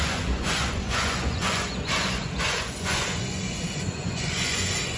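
Steam locomotive (a JNR C11 tank engine dressed as Thomas the Tank Engine) chuffing at about two exhaust beats a second, the beats giving way after about three seconds to a steady hiss.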